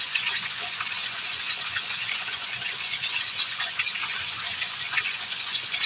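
Wild vine shoots frying in hot oil in a wok on a portable gas stove: a steady sizzle sprinkled with many small crackles and pops.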